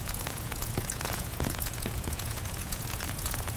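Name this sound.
door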